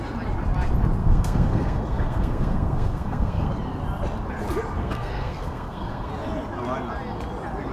Oxford, UK - outside restaurant, ambience
ambience outside of a restaurant near river Thames, at a sunny Saturday afternoon in early spring
(Sony PCM D50)